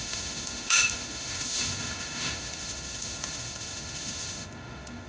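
Confetti candle fizzing with a steady hiss as it burns, with one sharp snap about a second in. The hiss cuts off suddenly near the end, and no confetti burst follows: the candle has fizzled out.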